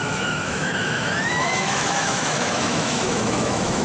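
Amusement-park ride train running along its track: a steady rushing noise that swells about a second in, with a faint wavering high tone over it.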